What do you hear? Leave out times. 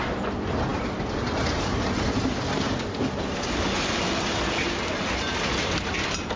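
Scrap-handling machine with an orange-peel grapple working: a steady engine and hydraulic drone, with scrap metal clattering and scraping.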